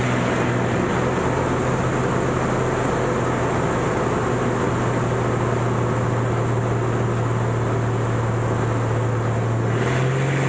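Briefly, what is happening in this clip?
Aerobatic plane's piston engine and propeller droning steadily, heard from inside the cockpit.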